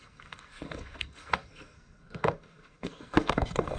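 Tin snips cutting and working the thick plastic rear under-fender of a dirt bike: scattered sharp clicks and snaps, coming closer together near the end.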